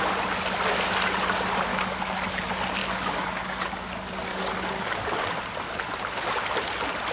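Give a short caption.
Choppy river water washing and splashing around moving boats.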